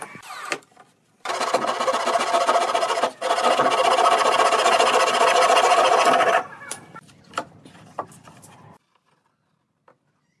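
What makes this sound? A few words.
cordless drill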